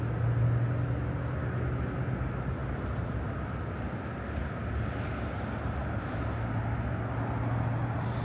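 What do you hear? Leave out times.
Steady outdoor background of distant road traffic.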